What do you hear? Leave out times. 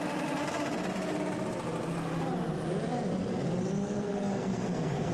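Racing car engines running, with several engine notes rising and falling over one another.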